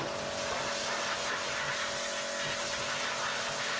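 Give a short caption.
Pressure washer (jet wash) running steadily, its motor and pump humming under the hiss of the water jet blasting grime off a stainless steel shower box.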